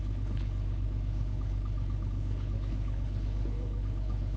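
Rock buggy's engine running loud and steady at a constant pitch as the buggy crawls up a steep rock ledge with its front wheels in the air.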